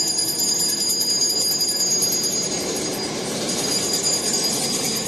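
New York City subway train running on the track: a loud, steady rumble of wheels and cars with a thin high whine held above it.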